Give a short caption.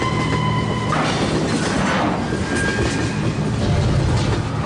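Subway train running through a tunnel.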